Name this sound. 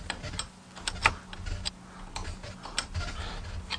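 bicycle parts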